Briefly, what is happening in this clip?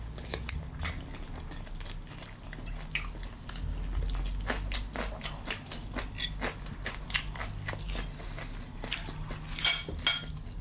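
Close-miked eating of Korean fried chicken and spicy chicken feet.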